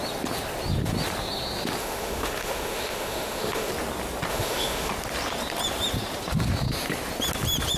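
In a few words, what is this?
birds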